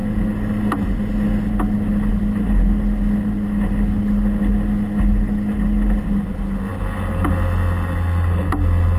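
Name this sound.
boat motor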